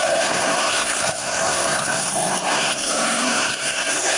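Electric hand mixer running, its wire beaters whisking a soft butter, sugar, egg and vanilla batter in a glass bowl, with a steady motor whir and the scrape of the beaters through the mix.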